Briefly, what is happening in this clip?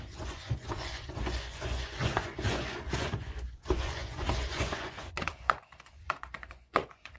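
Rustling, scraping and crackling at a wood-fired clay tandoor as its hot inside is worked over with a cloth, over a steady low rumble.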